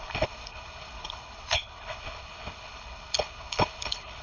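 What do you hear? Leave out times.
Climbing hardware clinking as it knocks against itself and the rock.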